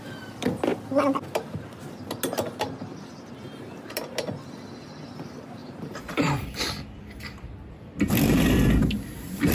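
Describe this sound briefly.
Plastic windshield cowl panel being handled and pressed into place around the wiper linkage: scattered sharp clicks, snaps and light knocks of plastic clips and trim.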